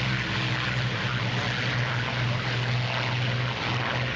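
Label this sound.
propeller aircraft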